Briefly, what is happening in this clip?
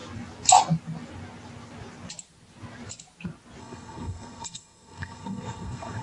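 Computer mouse clicks over near silence.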